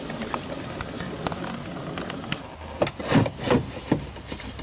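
A few short plastic clicks and knocks about halfway through, from opening the side cover of a De'Longhi DES16EW dehumidifier to get at its water tank. Before them there is only faint room noise.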